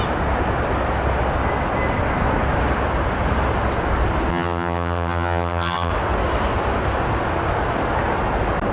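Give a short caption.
Steady outdoor background rumble with no rise or fall, and two brief bird calls.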